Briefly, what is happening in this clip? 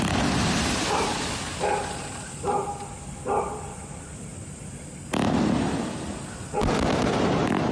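A 258-shot consumer fireworks cake with 0.8- and 1.2-inch tubes firing volley after volley of loud shots and aerial bursts with crackle.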